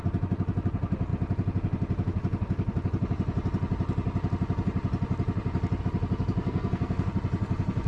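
Small engine of a motorized outrigger fishing boat running steadily under way, a fast, even chugging with no change in speed.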